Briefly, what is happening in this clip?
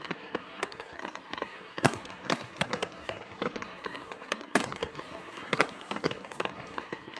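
Fireworks display.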